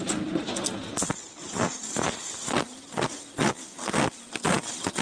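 Metal clicks and scrapes of a spanner being worked on the clutch lifter plate bolts of a motorcycle engine. Sharp clicks, about two or three a second, start about a second in.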